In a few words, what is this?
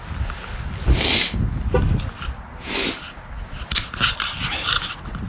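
bicycle riding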